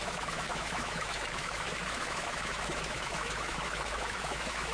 Punnetts Town, UK - Flitterbrook Stream, East Sussex
This small stream is located in a ghyll - a small but deep wooded valley in East Sussex. A public footpath bisects the stream and is crossed by a small bridge. The recorder was placed close to two small drops in the sandstone stream bed. We haven't had much rain recently so the flow was fairly light. There were several Blackbirds 'chinking' nearby. Tascam DR-05 with wind muff.